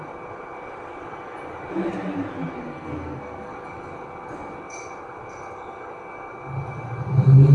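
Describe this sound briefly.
Live ambient stage accompaniment.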